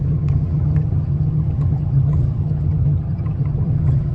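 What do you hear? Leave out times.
Steady low rumble of a car's engine and tyres on the road, heard from inside the moving car's cabin.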